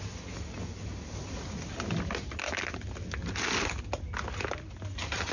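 Foil-lined insulated cooler bag being opened and handled, its plastic crinkling and crackling in irregular bursts from about one and a half seconds in, over a low steady hum.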